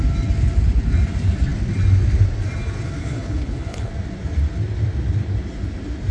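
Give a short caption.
Loaded Herzog ballast hopper cars of a freight train rolling past close by.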